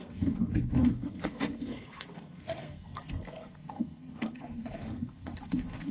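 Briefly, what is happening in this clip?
Water sloshing and lapping against a drifting boat's hull.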